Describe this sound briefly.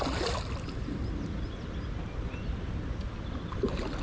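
Hooked trout splashing and thrashing at the water's surface as it is played toward the bank, in two bouts of splashes.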